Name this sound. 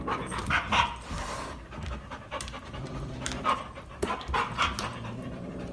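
dog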